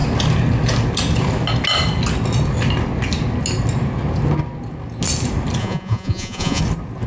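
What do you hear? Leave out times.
Cutlery clinking and scraping against plates and bowls during a meal, in many short irregular clicks.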